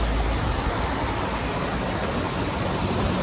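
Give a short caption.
Sea surf washing onto a beach, a steady noise with slow swells.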